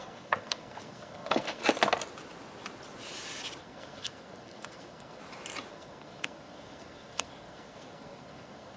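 Tape runner and cardstock being handled: scattered light clicks of paper, then a quick rattling run of clicks a little over a second in, the loudest part, as adhesive is laid on the panel. A brief soft hiss about three seconds in, then a few isolated taps as the layered panel is set down.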